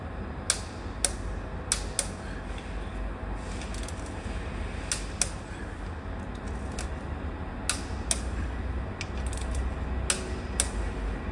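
A series of about a dozen sharp mechanical clicks, irregularly spaced and some in quick pairs, over a steady low rumble.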